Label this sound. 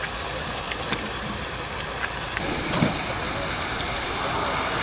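plastic bag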